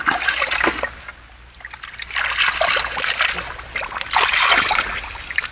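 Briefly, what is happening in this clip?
Hands sloshing and splashing in shallow muddy water in irregular bursts as they grope through the mud for fish, with a couple of sharper slaps.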